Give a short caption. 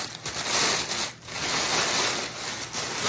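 Clear cellophane wrap crinkling and rustling as it is gathered up around a gift basket by hand, with two brief lulls.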